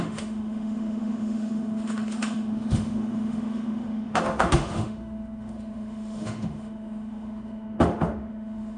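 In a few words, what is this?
ice cubes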